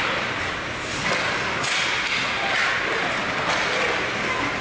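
Ice hockey play: skate blades scraping and carving the ice, with a few sharp clacks of sticks on the puck.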